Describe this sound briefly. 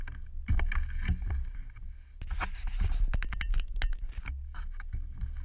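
Bursts of scraping and rustling right at the camera's microphone, with sharp clicks, over a low rumble.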